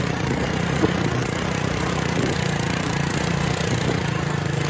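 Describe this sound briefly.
A vehicle's engine running steadily as it travels along a rough dirt road, a constant low drone.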